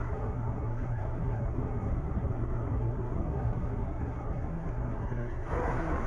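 Metro train running underground, heard from inside the carriage: a steady low rumble and rushing noise of the wheels on the rails, with a brief louder rush about five and a half seconds in.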